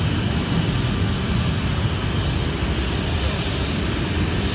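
Steady jet aircraft engine noise on an airport apron: a loud, deep, even rushing sound with no breaks.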